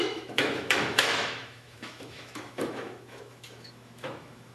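Thin steel patch panel clanking and rattling against the car body as it is handled: a quick run of about four sharp knocks with some ringing in the first second and a half, then a few lighter knocks.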